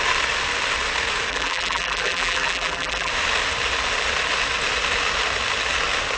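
Coarse sand grains falling steadily onto a heap of sand, a dense hiss of tiny grain clicks. It fades and stops right at the end.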